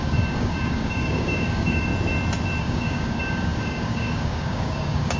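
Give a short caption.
Stainless-steel streamlined passenger cars rolling slowly past, their wheel flanges squealing in several steady high tones over a low rumble of the wheels.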